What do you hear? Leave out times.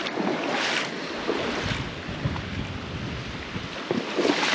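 Shallow river water rushing over rocky ledges and riffles.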